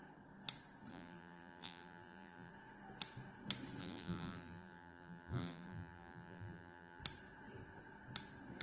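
Small curved fly-tying scissors snipping excess chamois fur from the top of a caddis fly's body: about seven short, sharp snips at uneven intervals, with faint handling rustle in between.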